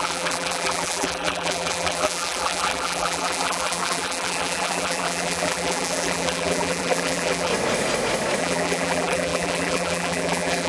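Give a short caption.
High-speed side-sealing plastic bag-making machine running at about 300 bags a minute: a steady, fast, even mechanical clatter over a hiss.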